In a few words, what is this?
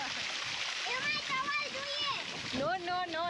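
water splash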